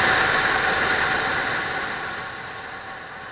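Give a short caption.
KTM RC390's single-cylinder engine under way, heard through heavy wind rush at a helmet camera.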